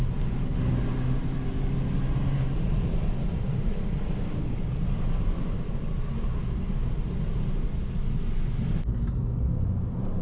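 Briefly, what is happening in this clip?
Abarth 695 70th Anniversary's turbocharged 1.4-litre four-cylinder engine heard from inside the cabin while driving with a manual gearbox. It pulls with rising pitch, drops back at a gear change.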